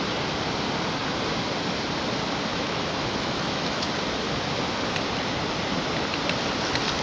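Fast, shallow river water rushing over rocks: a steady, even rush, with a few faint clicks in the second half.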